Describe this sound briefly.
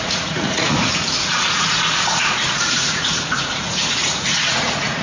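Dishes being washed in a kitchen sink: water running and splashing, with irregular clinks and clatters of dishes and utensils knocking together.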